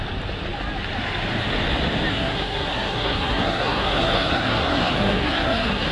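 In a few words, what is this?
surf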